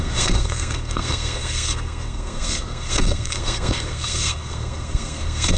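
A pickaxe's pick end striking and breaking up hard soil. There are three strikes about two and a half seconds apart, with a lighter knock just after the second.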